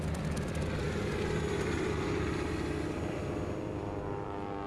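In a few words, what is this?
aircraft engine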